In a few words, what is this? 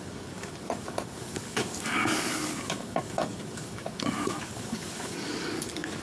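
clicks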